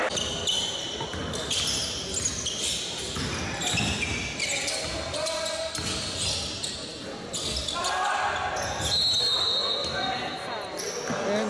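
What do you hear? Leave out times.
Basketball game sounds in a gym.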